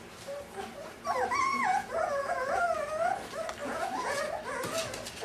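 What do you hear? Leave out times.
Five-week-old Brittany puppies whining and whimpering in wavering, rising-and-falling cries.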